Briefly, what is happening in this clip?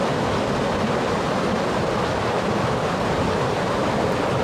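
A fast, shallow river rushing over rocks and a small rapid, a steady even rush of water that comes in just after a moment's silence.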